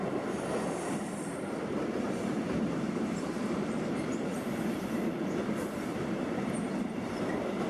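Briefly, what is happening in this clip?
Long electric-hauled freight train of covered wagons rolling past, a dense steady rumble of wheels on rail joints with brief high wheel squeals on the curve.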